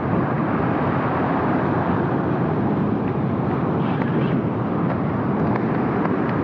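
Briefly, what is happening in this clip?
Steady rushing noise of wind and surf at the shoreline, even throughout, with no clear rhythm or tone.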